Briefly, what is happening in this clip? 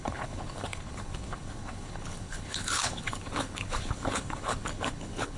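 Close-miked mouth sounds of a person chewing a handful of rice mixed with mashed bharta.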